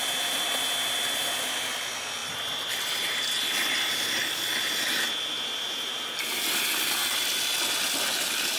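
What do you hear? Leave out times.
Goulds Irrigator GT07 electric centrifugal pump running steadily under pressure, primed and pumping at about 37–38 psi, with a steady high whine over the rush of its water.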